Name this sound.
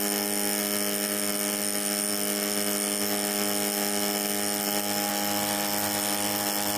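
milling cutter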